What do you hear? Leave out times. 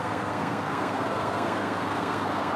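A steady rushing noise with faint voices mixed in.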